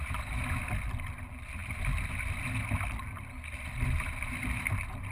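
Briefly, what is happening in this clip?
Water rushing along the hull of a racing single scull, with wind rumbling on the microphone.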